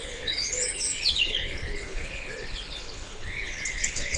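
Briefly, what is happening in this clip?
Birdsong over a steady outdoor background hiss.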